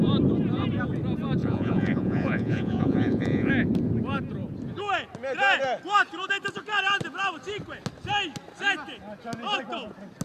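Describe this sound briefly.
Footballers' training session.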